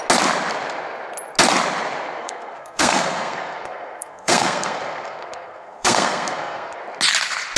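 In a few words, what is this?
pistol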